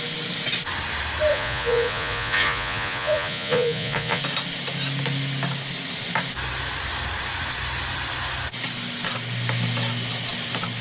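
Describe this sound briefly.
Minced chicken keema, onions and pointed gourd seeds frying in mustard oil in a pan, with a steady sizzle. A slotted spatula stirs and scrapes the mixture, making frequent sharp scrapes and clicks against the pan.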